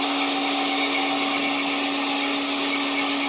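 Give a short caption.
Band saw running with a steady hum, its blade cutting lengthwise through a wooden board along a marked curve.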